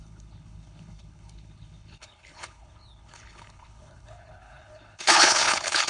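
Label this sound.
pouring water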